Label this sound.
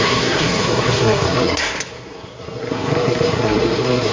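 roll forming machine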